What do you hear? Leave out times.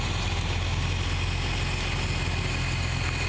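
Fire engine running steadily while pumping water to the hoses: a continuous low engine hum under a steady rushing hiss.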